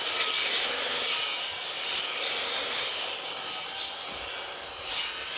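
Battery-powered cutting tool working through brush and wood, a steady rasping cut over a faint electric-motor whine.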